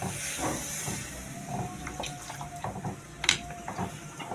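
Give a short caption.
Beef sizzling in a hot pot as water goes in.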